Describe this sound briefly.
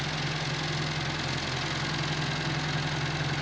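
Massey Ferguson tractor's diesel engine idling steadily.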